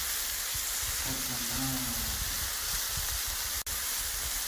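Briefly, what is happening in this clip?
Whole fish frying in hot oil in a pan.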